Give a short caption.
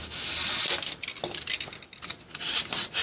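Utility knife cutting through a block of extruded polystyrene (XPS) foam board.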